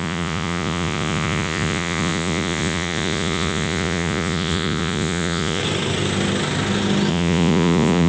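A small engine running steadily, growing louder in the last couple of seconds and dropping in pitch just before the end, over a steady hiss.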